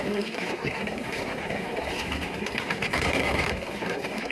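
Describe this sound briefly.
A flock of domestic pigeons cooing, many low coos overlapping into a continuous murmur, with a few sharp clicks among them.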